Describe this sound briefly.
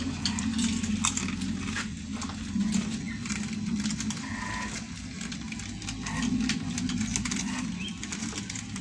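Corded electric hair clipper humming steadily as it shaves a head, with scattered light clicks and rustles over it.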